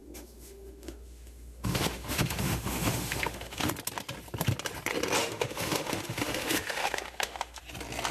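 A plastic bag of dry cat food crinkling and rustling as it is handled, with kibble rattling. The rustling starts about one and a half seconds in, after a quieter start.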